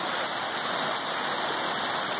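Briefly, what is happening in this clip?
Steady rush of creek water tumbling over rocks, along with a small waterfall pouring into a pool below it.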